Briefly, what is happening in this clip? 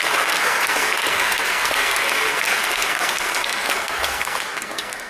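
Concert audience applauding, with one clapper close by standing out in steady, evenly spaced claps.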